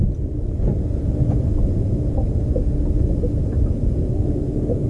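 Low rumble of wind buffeting the microphone, with a faint steady hum under it and a single sharp knock right at the start.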